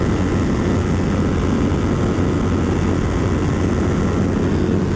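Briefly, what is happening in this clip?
Yamaha R3's parallel-twin engine running hard at high highway speed, around 175–180 km/h, heard from the rider's seat with heavy wind rush, steady throughout.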